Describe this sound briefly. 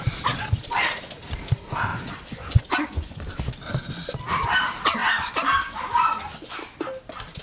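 Miniature pinschers barking repeatedly at a Roomba robot vacuum, in quick, sharp barks.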